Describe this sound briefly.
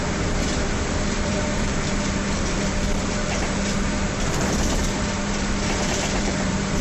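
Interior sound of a 2009 Gillig Advantage transit bus under way, its Cummins ISL diesel and Allison B400R automatic transmission giving a steady howl over a constant hiss from the tyres on the wet road.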